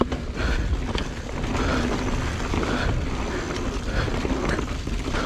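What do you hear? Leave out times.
Mountain bike ridden along a dirt trail: tyres rumbling over the ground and wind on the microphone.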